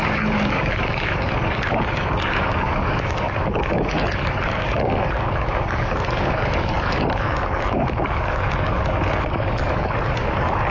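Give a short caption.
A car driving in the rain: a steady low rumble of road and wind noise, with the hiss of tyres on the wet road and many small ticks of rain throughout.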